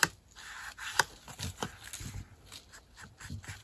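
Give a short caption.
Sponge dauber dabbing and rubbing ink onto the edges of embossed cardstock.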